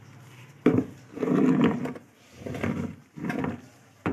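Handling noise from dismantling a front-loading washing machine: a sharp knock about a second in, then several bursts of clattering and scraping as the outer tub and its parts are worked loose.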